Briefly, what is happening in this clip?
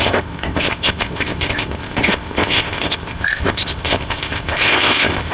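Hand ratchet clicking in several short bursts as the bolts of a truck's center support bracket are loosened, with small metal clinks in between.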